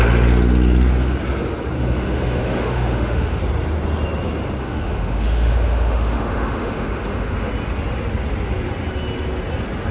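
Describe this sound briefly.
Road traffic on a busy town street: a steady rumble of engines and tyres.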